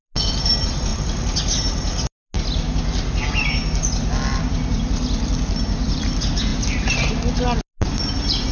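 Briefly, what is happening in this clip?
A steady, high-pitched insect drone.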